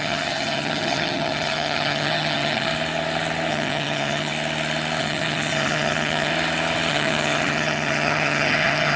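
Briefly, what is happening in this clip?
Kubota M6040SU tractor's diesel engine running steadily under load as it pushes mud with its front blade through a flooded paddy, the note growing louder as the tractor comes close.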